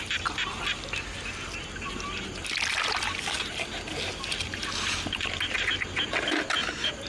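Wet mud squelching and sucking, with small splashes and clicks of shell, as hands dig clams out of a mud bank and squeeze them in shallow muddy water. A louder squelch about two and a half seconds in, and the sharpest wet smack near the end.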